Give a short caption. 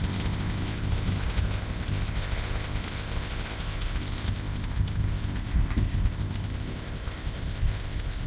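Heavy rain on a moving car with a steady rumble of tyres and engine underneath, heard from inside the car.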